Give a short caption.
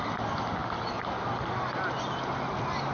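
Open-air ambience of a cricket ground.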